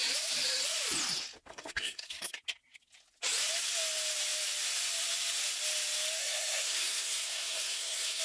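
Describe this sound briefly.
Angle grinder with a cut-off disc cutting steel threaded rod, a steady whine over a hissing grind.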